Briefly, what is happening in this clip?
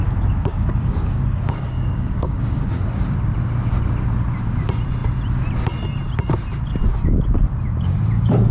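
Molten BG3800 basketball bouncing on an outdoor court.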